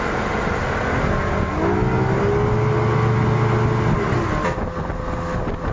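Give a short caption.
Yamaha 200 outboard motor running under way.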